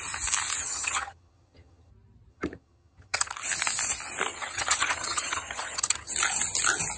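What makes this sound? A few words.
spray paint can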